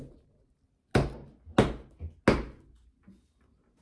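Handling noise from a phone recording itself: a soft knock, then three sharp thumps about two-thirds of a second apart as the phone is fumbled and bumped, followed by a fainter knock.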